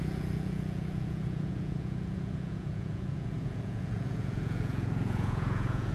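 A motor vehicle engine running, a steady low hum that dips a little midway and grows louder again near the end.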